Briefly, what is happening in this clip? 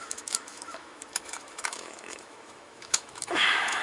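Light clicks and ticks of a wiring harness and its plastic connectors being handled and pushed through.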